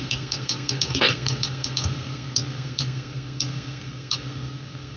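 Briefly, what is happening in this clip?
Computer mouse and keyboard clicking irregularly, single clicks and quick clusters, over a faint steady low hum.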